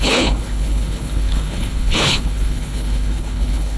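A person sneezing twice, about two seconds apart; each sneeze is short and loud.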